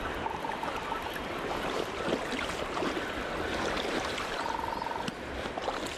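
Steady rushing outdoor noise of wind and river water at the bank, with faint scattered clicks.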